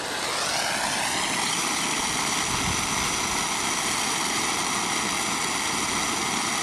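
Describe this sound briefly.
Propane torch flame burning with a steady hiss, heating a crimped ground-wire connector so that the solder inside melts.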